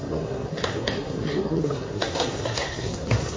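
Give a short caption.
Cooked yellow spice paste sizzling steadily in a wok, with irregular clinks and knocks as a plastic container and spoon are handled over a pot of broth.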